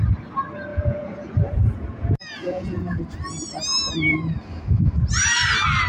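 Young kittens mewing with many short, thin, high-pitched cries, one after another. The cries start about halfway in and grow louder and more crowded near the end. Before them there are only low, soft bumps.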